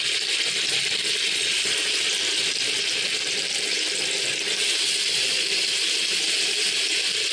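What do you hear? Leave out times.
Masala-marinated fish pieces sizzling in hot oil on a flat iron pan.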